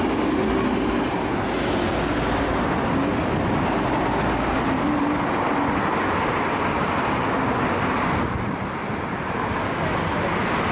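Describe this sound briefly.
Steady city street traffic noise from passing cars and buses, with some voices of passers-by mixed in.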